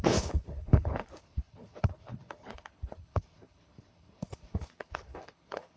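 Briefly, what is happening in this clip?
Irregular soft knocks and clicks.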